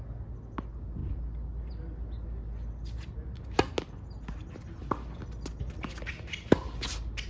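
Tennis ball bounced a few times on a hard court before a serve, then the serve struck with a sharp pop about three and a half seconds in. The rally follows: ball bounces and racket hits, the loudest about six and a half seconds in.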